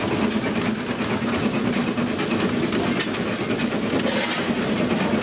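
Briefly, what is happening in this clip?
Cab noise of GWR Hall class steam locomotive No. 6990 Witherslack Hall on the move: a steady mix of steam hiss, the engine working and wheels running on the rails.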